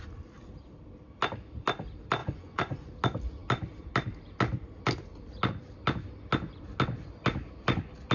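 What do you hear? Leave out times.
Mason's hammer dressing stone.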